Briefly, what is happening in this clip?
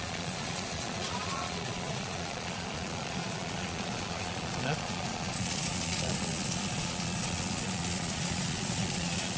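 Two ribeye steaks sizzling in a hot frying pan on a gas stove, searing with butter in the pan, over a steady low hum.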